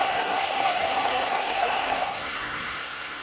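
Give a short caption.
Conair 1875 hand-held hair dryer blowing steadily.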